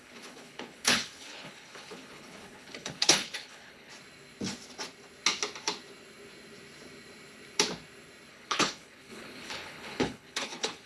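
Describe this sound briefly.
Sharp wooden knocks and clicks, irregularly spaced, about a dozen and a half of them, from hands working on a plywood shipping crate to open it.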